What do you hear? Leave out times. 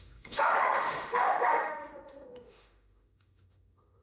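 A dog barking.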